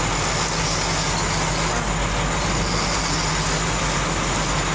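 Fishing boat's engine running steadily at low speed, a constant low drone under a steady rushing noise.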